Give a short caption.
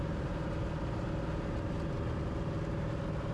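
Two-seat light aircraft's piston engine and propeller droning steadily, heard inside the cabin in flight.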